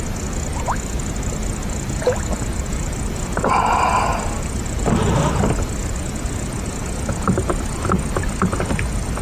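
Water splashing and sloshing at a small boat's side, in two short bursts about three and a half and five seconds in. A few sharp clicks follow near the end.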